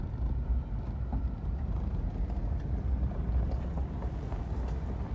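A vehicle driving, heard from inside the cab: a steady low rumble of engine and road noise, with faint scattered clicks over it.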